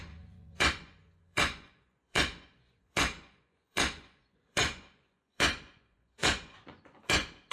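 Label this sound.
sledgehammer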